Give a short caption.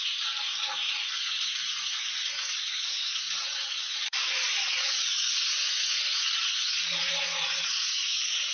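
Electric angle grinder sanding wood: a steady motor whine over a loud hiss from the abrasive on the carving.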